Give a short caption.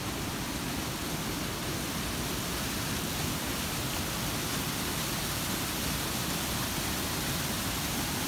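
Steady rushing of several 8-to-10-foot waterfalls and the whitewater below them, water pouring over ledges cut into fresh river sediment.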